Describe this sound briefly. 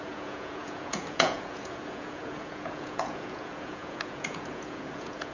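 A metal spoon stirring thick yogurt-soaked oats and chopped fruit in a glass jar, with scattered clinks of the spoon against the glass.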